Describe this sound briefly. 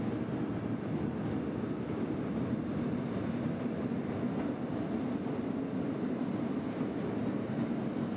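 A DB Class 185 electric locomotive passes, hauling a freight train.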